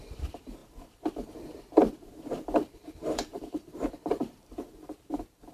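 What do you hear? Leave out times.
Screw being driven by hand with a screwdriver into the top cover of a DeWALT DW735 planer: quiet, irregular ticks and scrapes from the tool and the screw.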